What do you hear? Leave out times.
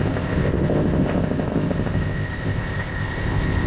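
Helicopter in flight heard from the open, doors-off cabin: steady rotor and engine tones under a strong rush of wind.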